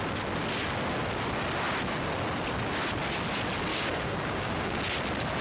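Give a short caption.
Steady rush of wind buffeting an action camera's microphone on a Royal Enfield Thunderbird 500 motorcycle at highway speed, covering any engine note.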